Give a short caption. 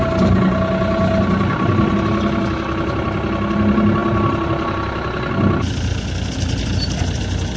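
Farm tractor engine running under load while driving a rotary cutter mowing grass.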